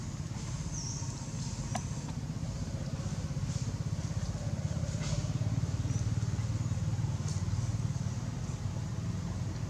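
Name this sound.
engine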